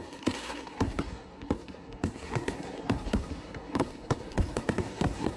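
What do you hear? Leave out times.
Aerial fireworks going off in rapid succession, a dense string of sharp bangs and crackles.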